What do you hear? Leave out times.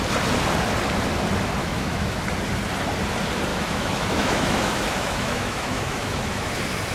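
Sea water washing and splashing around a small sailing boat under way, with wind buffeting the microphone.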